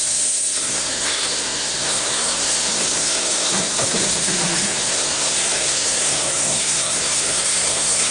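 Handheld vacuum cleaner running steadily, with a thin steady whine, sucking up milling chips from a CNC mill's work table.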